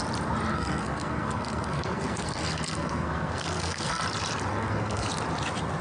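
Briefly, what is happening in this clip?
Water poured from a plastic container trickling and dripping onto the soil of freshly planted flowers, their first watering after planting. A few brief knocks come through now and then.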